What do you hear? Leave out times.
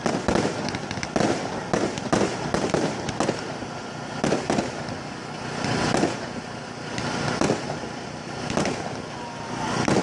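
Fireworks display.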